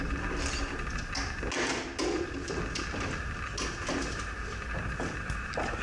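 Footsteps and small handling knocks on a wooden stage floor, with one loud thud about one and a half seconds in, over a steady hiss.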